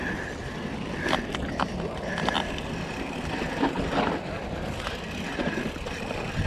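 Mountain bike rolling fast over a rocky dirt trail: steady tyre and wind rumble with several sharp knocks and rattles as the bike hits rocks.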